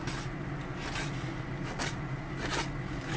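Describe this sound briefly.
Kitchen knife slicing salt-cured Pacific saury fillets into strips on a wooden cutting board.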